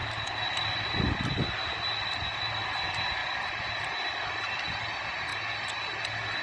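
Boeing 747-400 freighter's four jet engines running at low taxi power as the jet turns onto the runway: a steady rushing noise with a thin high whine and a low hum. Two brief low thumps about half a second in.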